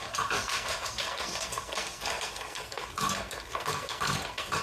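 Great Danes munching dry kibble from their bowls: a busy run of irregular crunches, with kibble and teeth clinking against the bowl.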